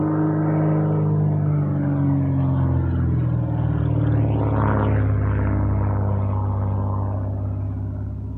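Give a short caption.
Saab 91B Safir light aircraft's flat-six piston engine and propeller droning overhead during aerobatic manoeuvres.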